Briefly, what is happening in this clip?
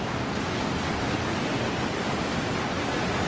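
Waterfall pouring over a rock ledge and splashing onto the rocks below, heard up close: a loud, steady, unbroken rush.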